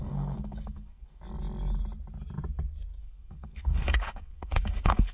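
Microlight trike's engine running steadily, with wind rumbling on the microphone. From about three and a half seconds in, sharp knocks and rustles of the camera being handled close up.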